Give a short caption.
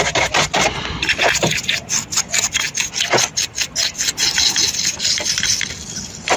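Small brush scrubbing a GM12F carburettor body in petrol: quick, irregular strokes of bristles on metal, while the part is washed clean.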